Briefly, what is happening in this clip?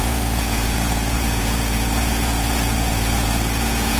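Small ferry boat's engine running steadily under way.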